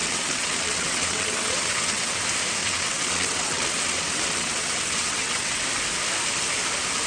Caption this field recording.
(( rénovation de la place Royale terminée )), Fontaine représentant la Loire Majestueuse entourée de ses 4 confluents. Fontaine réalisée par Daniel Ducommun de Locle, Guillaume Grootaërs et Simon Voruz en 1865.